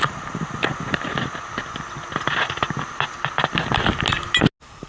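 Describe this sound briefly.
Footsteps of a hiker walking on a trail.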